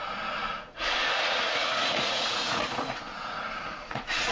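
Trekology Aluft inflatable camping pillow being blown up by mouth: long breaths rush into its valve as a steady hiss, broken by a short pause to inhale about half a second in and another near the end. A few light crinkles come from the pillow fabric in his hands.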